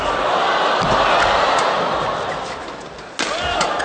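Badminton rackets striking the shuttlecock in a fast doubles rally, with sharp hits about a second in and again near the end. Arena crowd noise swells and then fades between them.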